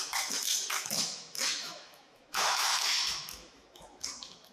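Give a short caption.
Saman dance body percussion: a row of kneeling dancers clapping their hands and slapping their chests in tight unison, in rhythmic phrases separated by brief pauses.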